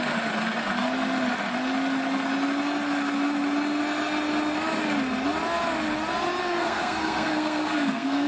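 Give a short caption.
Countertop blender motor running hard, crushing ice with strawberry mix into a slushie. Its whine wavers and steps in pitch as the load changes.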